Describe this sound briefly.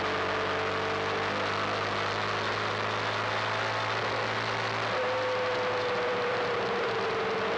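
Derestricted 2005 Yamaha YBR 125's single-cylinder four-stroke engine running on the road.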